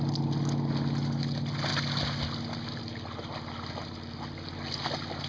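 A young flat-coated retriever splashing as she wades out through shallow lake water. Under it runs a steady low engine drone, loudest in the first half and fading somewhat about halfway through.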